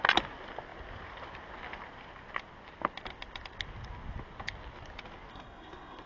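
Scott Scale 970 hardtail mountain bike rolling over a gritty dirt surface: tyre noise with scattered small clicks and rattles from the bike. A short cluster of louder knocks comes just after the start.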